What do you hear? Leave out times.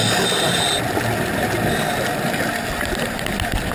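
Muffled underwater sound through an action-camera housing: scuba regulator breathing.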